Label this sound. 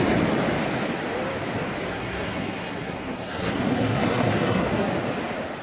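sea waves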